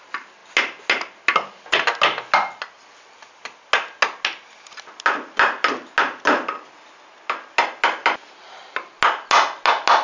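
Quick, light blows of a red soft-faced mallet on the Porsche 944 Turbo's cast-aluminium front camshaft bearing housing, tapping it loose from the cylinder head. The sharp taps come in runs of several a second, with two short pauses.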